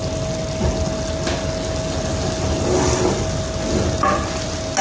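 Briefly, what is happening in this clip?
Wooden spatula stirring chicken curry in a non-stick pan while the gravy sizzles.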